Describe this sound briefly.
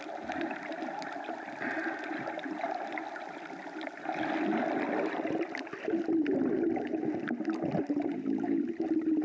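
Water moving around a compact camera held underwater while snorkelling.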